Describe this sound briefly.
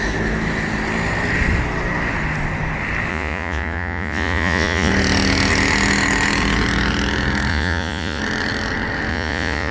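Road traffic.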